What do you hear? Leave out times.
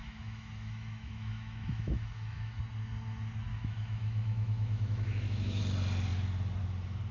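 Claas tractor's diesel engine running steadily at working revs while pulling a grass mower through a hay field.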